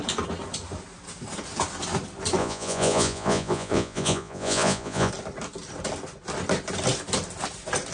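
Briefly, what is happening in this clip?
A new box of plastic hangers being torn open and unpacked: irregular crackling, rustling and sharp clicks.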